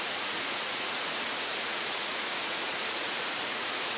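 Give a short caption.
Steady, even hiss of an unsquelched FM receiver, the SDR# software radio tuned to 29.52 MHz on the 10-metre amateur band, with no station transmitting: open-squelch FM noise between transmissions.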